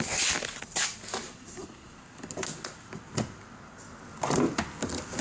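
A car door being opened by its handle: scattered clicks and rustles, then a fuller clunk about four and a half seconds in as the latch releases, and a sharp click near the end.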